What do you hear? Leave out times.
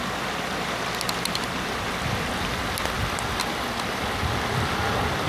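Shallow creek water running over stones in a riffle, a steady rushing.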